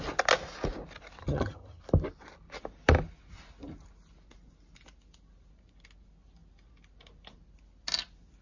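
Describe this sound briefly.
A metal spoon stirring fluffy slime in a bowl, making sticky clicking and scraping sounds. It comes in two spells.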